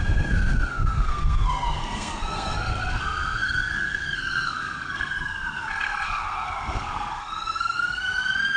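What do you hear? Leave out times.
Police car sirens wailing, two or more at once, their rising and falling sweeps overlapping out of step.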